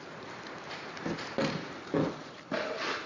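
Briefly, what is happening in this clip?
A knife cutting and scraping against a skinned whitetail deer skull's bone and tissue as the small bones by the lower jaw are cut free.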